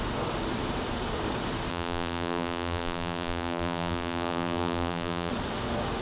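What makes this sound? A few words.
smoke machine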